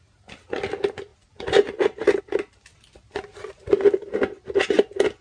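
Hand snips cutting into the thin steel wall of a tin can to open a hole in it: a dozen or so short crunching snips in clusters, each with a brief ring from the can.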